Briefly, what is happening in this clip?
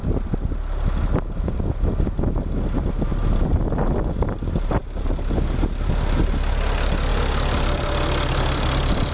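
2002 Freightliner FL60 boom truck's diesel engine idling steadily, heard close up at the open engine bay.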